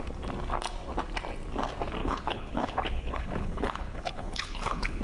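Close-miked chewing with quick, irregular wet smacks and clicks from lips and mouth, several a second.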